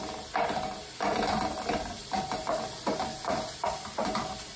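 A wooden spatula stirring chopped sausage and eggplant frying in a nonstick pan, scraping and knocking against the pan about twice a second over a steady sizzle.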